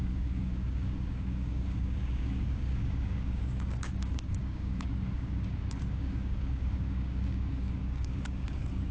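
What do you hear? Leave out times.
Steady low rumble of engine and tyre noise heard from inside a car cruising along a motorway.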